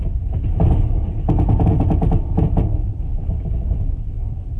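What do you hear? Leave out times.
Passenger train running on the rails, heard from aboard: a steady low rumble of wheels on track.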